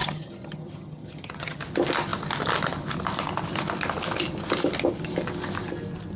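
Clear plastic bag crinkling as it is handled, with a few light knocks in among the crinkles.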